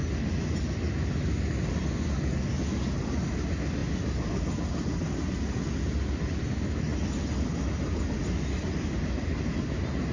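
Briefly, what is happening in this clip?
Freight cars of a Florida East Coast Railway train rolling steadily past at speed, a loud, even rumble of wheels on the rails.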